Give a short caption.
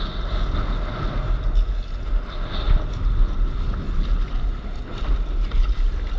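Wind buffeting the microphone in a steady low rumble, over water splashing and rushing past a stand-up paddleboard.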